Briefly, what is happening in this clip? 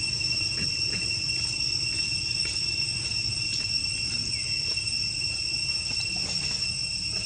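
Steady, high-pitched drone of insects, held at two pitches without a break, over a low steady rumble, with a few faint ticks.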